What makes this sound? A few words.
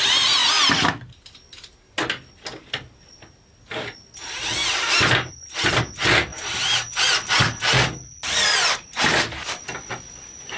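power tool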